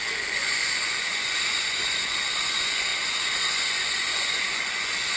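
Steady rush of water pumped over a FlowRider-style sheet-wave ride, running evenly throughout.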